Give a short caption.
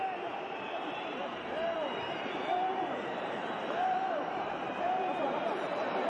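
Football stadium crowd whistling over a steady din of voices, with long rising-and-falling calls through it.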